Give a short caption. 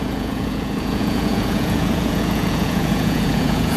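Scania R440 tractor unit's 13-litre inline-six diesel idling steadily.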